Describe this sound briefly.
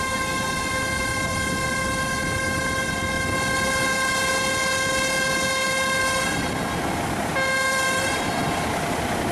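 Train horn sounding one steady note in three blasts.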